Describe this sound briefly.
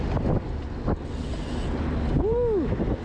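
Wind buffeting the microphone over the rumble of a BMX cruiser's tyres on asphalt, ridden at speed.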